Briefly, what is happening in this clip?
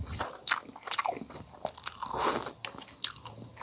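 A man slurping and chewing saucy instant noodles close to the microphone.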